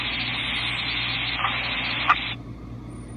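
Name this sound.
radio static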